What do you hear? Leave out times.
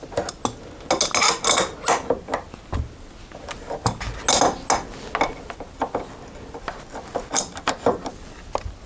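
Metal hand tools clicking and clinking on a motorcycle's upper fork clamp and fork cap while the clamp bolt and cap are broken loose: scattered sharp clicks and knocks, some in quick clusters.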